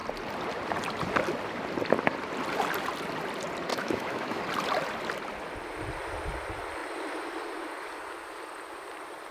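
Shallow mountain stream running over rocks, with small splashes and trickles. About five seconds in it gives way to a steadier, quieter hiss.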